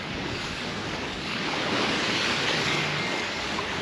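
Sea waves washing up the shore, swelling in a long surge through the middle and easing off near the end.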